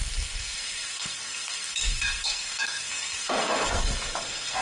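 Sliced Brussels sprouts being tipped into a sauté pan of frying bacon and red onion, sizzling steadily. A metal spoon clinks against the bowl and pan several times about two seconds in, then scrapes and stirs the sprouts through the hot fat.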